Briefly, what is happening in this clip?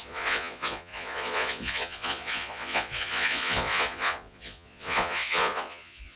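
Paper sticker sheets rustling and crinkling as they are handled.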